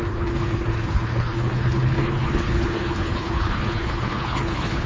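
Wind rumbling over the microphone, with a steady low hum underneath and a few faint ticks.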